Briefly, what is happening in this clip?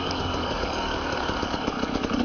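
Dirt bike engine running hard under constantly changing throttle, its pitch rising and falling again and again as it revs up and backs off, with a few short dips where the throttle is closed. The bike is being ridden up a steep, rutted dirt trail, so the engine is under load, with rattling from the bike over the rough ground.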